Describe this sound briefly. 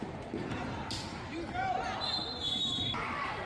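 Basketball bouncing on a gym's hardwood court during game play, with players' and spectators' voices and shouts echoing through the hall.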